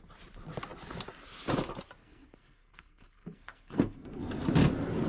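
A box of hand tools being carried and loaded into the back of a van: scattered knocks and clinks of metal tools, with louder scraping and shuffling about one and a half seconds in and again near the end.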